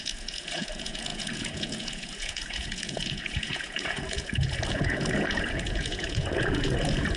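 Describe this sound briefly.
Underwater water noise as a freediver descends: a steady hiss full of fine crackles.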